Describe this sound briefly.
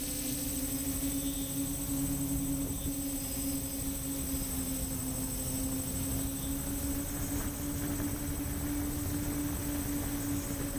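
Locust quadcopter's electric motors and propellers humming steadily in flight, heard from the onboard camera, with a low rush of wind on the microphone. The pitch wavers slightly as the throttle shifts.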